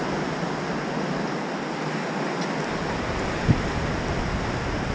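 Steady rush of surf washing up on a beach, with wind rumbling on the microphone and one short low thump about three and a half seconds in.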